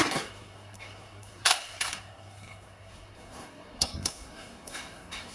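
Sharp metallic clicks and knocks, about eight in all and spaced irregularly, from hand tools working on the diesel engine's fuel-tank bracket and sheet-metal parts. A steady low hum runs under them.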